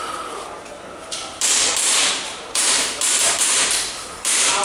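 Gas blowback airsoft pistol firing about six shots in quick, uneven succession, each a sharp crack.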